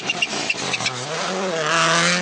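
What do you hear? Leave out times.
WRC Rally1 cars driven flat out on a rally stage, several in succession: their turbocharged four-cylinder engines rev up and drop back through quick gear changes as each car passes. The sound cuts abruptly from one car to the next several times.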